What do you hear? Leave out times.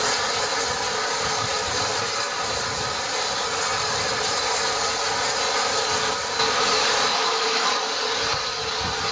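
Steam locomotive 34046 Braunton, a rebuilt Bulleid West Country class Pacific, standing and blowing off steam with a steady, loud hiss.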